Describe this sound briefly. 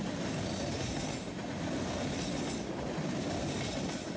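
Freight cars of a passing train, mostly tank cars and a covered hopper, rolling by close up: steel wheels rumbling on the rails.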